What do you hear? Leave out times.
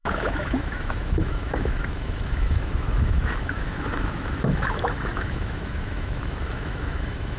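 Fishing kayak sitting on calm water: a steady low rumble with a few knocks.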